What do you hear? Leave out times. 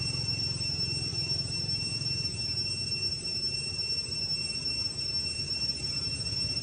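A steady, high-pitched insect drone, typical of cicadas, runs unbroken over a low rumble.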